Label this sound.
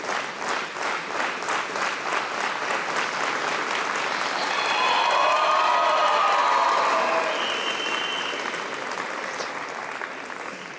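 crowd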